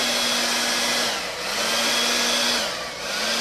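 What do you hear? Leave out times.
Revlon hair dryer with a small nozzle blowing in a series of bursts, a steady rush of air with a motor whine that rises as each burst starts and falls away as it ends.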